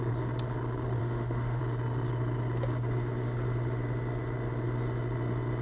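Steady low hum under a faint hiss, with a couple of faint clicks in the first second or so: the background noise of a voice recording with nobody speaking yet.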